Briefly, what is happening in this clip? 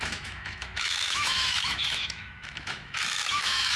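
Cordless rebar tying tool tying the wire mesh.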